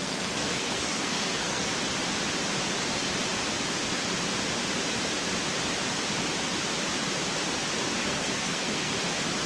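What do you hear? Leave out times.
Steady rush of creek water spilling over rocks, an even hiss that doesn't change.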